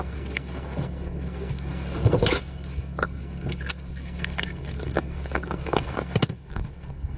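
Clicks, scrapes and knocks of a caught fish being handled in a lip grip and unhooked from a jig's assist hook, with a louder scrape about two seconds in, over a steady low hum.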